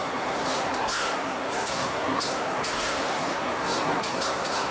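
Metal spatula scraping and stirring thick prawn-and-taro paste in a large metal kadai, in irregular strokes, over a loud steady kitchen roar.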